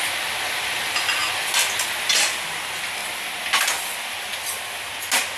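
A few sharp clicks and knocks of dishes and containers being handled at a restaurant counter, four in all, the loudest about two seconds in, over a steady background hiss.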